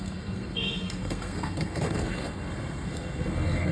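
A screwdriver tip scraping and slicing through packing tape on a cardboard box, with a few short clicks about halfway, over a steady low rumble.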